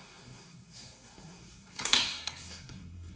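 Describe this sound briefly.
Three sharp knocks.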